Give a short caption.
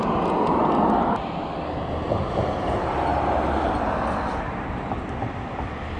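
Road traffic passing close by.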